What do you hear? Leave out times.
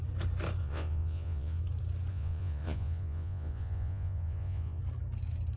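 Bicycle freewheel ticking.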